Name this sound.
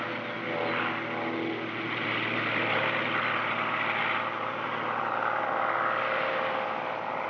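airplane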